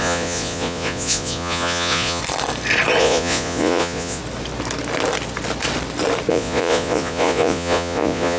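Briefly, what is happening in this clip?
Close-miked crunching and chewing of a BHC Bburinkle fried chicken drumstick with a crisp, seasoning-dusted coating.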